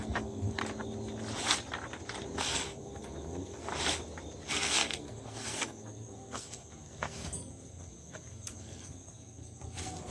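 Footsteps crunching through dry leaf litter, with the rustle and scrape of a coil of old barbed wire being unrolled along a fence; a few louder crunches, the loudest about two and a half and four and a half seconds in.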